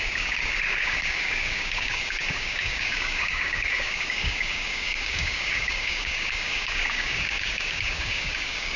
Santa Croce. Underwater rain
Recording the rain under the surface of the sea with a contact microphone